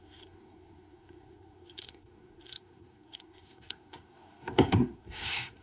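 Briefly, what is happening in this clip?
Small scissors snipping through a fringe of doubled cotton yarn in a run of short, crisp cuts.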